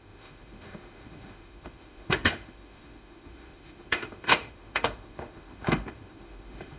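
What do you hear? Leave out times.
Sharp metal clicks and clinks of a 13 mm wrench being fitted onto, turned and flipped over on a spring-loaded rear-seat mounting nut, at irregular intervals.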